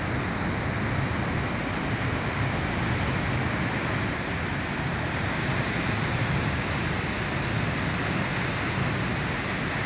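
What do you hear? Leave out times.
Water discharging at full force from an outlet tunnel of Tarbela Dam: a loud, steady rush of spraying, churning water.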